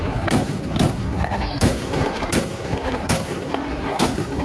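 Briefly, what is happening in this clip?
Firecrackers bursting in a fire.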